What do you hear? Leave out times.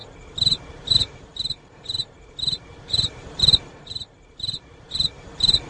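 Birds chirping and calling in the open, with many short rising and falling chirps.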